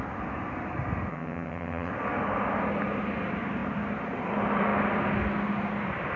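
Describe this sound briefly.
Twin-engine turboprop airliner on landing approach with its gear down: a steady propeller and engine drone that grows louder as the aircraft comes overhead.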